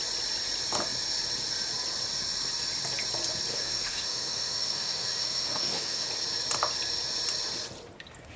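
Kitchen tap running a spray of water into a stainless steel sink while cherries are rinsed by hand under it. The water stops about seven and a half seconds in, followed by a couple of short knocks.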